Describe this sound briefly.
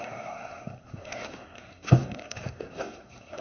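Cardboard product box handled and opened on a tabletop: light scraping and rustling of cardboard, with a few sharp knocks as the box is set down and its lid and contents are worked.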